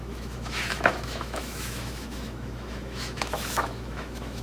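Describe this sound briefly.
Pages of a large glossy booklet being turned by hand: a few brief paper rustles and light taps, over a low steady hum.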